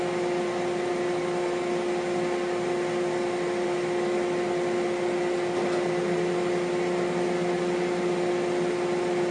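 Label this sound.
bandsaw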